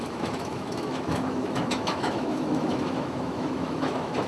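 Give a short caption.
Small steam locomotive hauling open passenger cars, heard from aboard the train.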